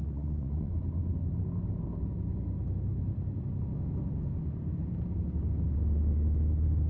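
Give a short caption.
Cummins ISL9 diesel engine of a 2010 NABI 40-SFW transit bus, heard from the back of the passenger cabin.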